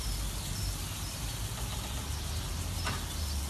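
Steady low outdoor rumble with a faint hiss, a few faint high chirps, and two brief soft sounds near the end.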